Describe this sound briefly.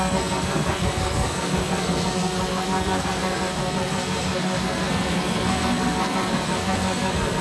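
Automatic slitting and rewinding machine running: a steady mechanical hum with several constant tones over an even rushing noise as its shafts turn and film is slit and wound into narrow rolls.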